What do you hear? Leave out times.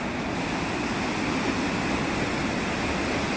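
Heavy surf breaking and washing up a sandy beach, a steady rushing roar.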